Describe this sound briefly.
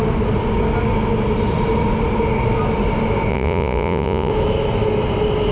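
Inside a Singapore Downtown Line MRT train running between stations: a steady rumble of wheels on track with a sustained electric motor whine that sinks slightly in pitch.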